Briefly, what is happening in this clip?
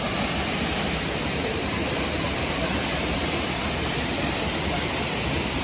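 Dambri Waterfall, a tall waterfall, pouring onto rocks and into its plunge pool: a steady, unbroken rush of water noise.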